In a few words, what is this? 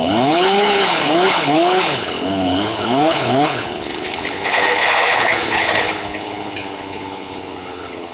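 chainsaw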